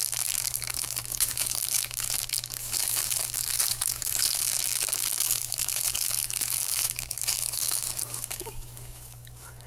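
Clear plastic bag crinkling and being torn open by hand, a dense crackle with many sharp snaps that dies away about eight and a half seconds in, leaving only a few small clicks.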